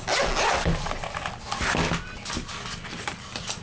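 A zippered hard-shell carry case being unzipped and opened by hand: scratchy zip-and-rub sounds in the first second, a single knock about two seconds in as the case is handled, then light clicks and rustling of the contents.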